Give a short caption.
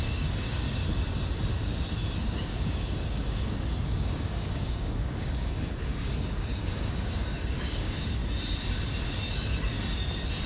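Freight train's autorack cars rolling past: a steady rumble of steel wheels on rail.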